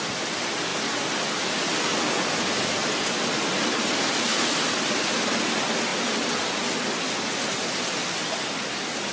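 Typhoon wind and heavy rain: a steady, dense rush of noise that never lets up.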